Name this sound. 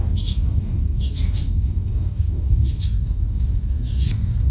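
birds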